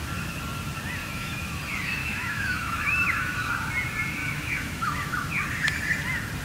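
Dawn chorus: many birds calling at once, a mix of steady whistles, short chirps and arching calls, getting busier from about two seconds in.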